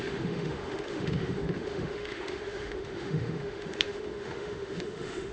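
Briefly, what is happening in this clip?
Wheels rolling over a gravel forest track under a moving camera, with a steady hum throughout, an uneven low rumble and a few sharp clicks.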